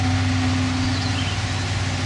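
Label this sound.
pistol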